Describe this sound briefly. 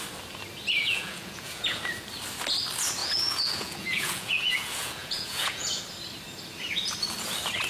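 Birds chirping outdoors in short, scattered calls, some rising and some falling.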